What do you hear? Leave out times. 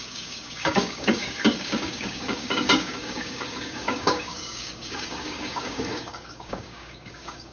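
A steady hiss with scattered clinks and knocks of kitchenware.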